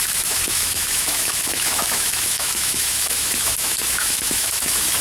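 Steady light rain: an even hiss with many individual drops ticking at irregular moments.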